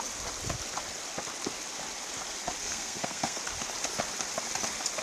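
Horses' hooves walking on a loose stony trail: irregular crunches and clacks of shod hooves on gravel and rock, over a steady hiss.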